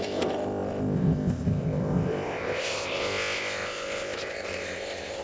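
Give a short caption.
Dirt bike engines revving hard, the pitch climbing and dropping again and again as the riders accelerate, shift and back off.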